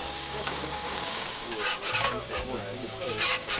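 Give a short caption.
Meat sizzling and crackling on a hot grill.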